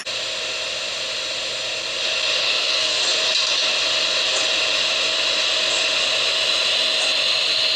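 HOm-scale model locomotive running on the layout's track: a steady whirring hiss with a high motor whine. From about one and a half seconds in, the sound grows louder and the whine rises slightly in pitch.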